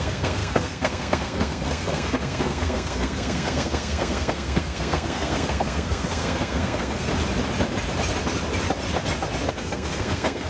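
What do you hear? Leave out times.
Covered hopper wagons of a long freight train rolling steadily past close by, wheels clattering and rumbling continuously on the rails.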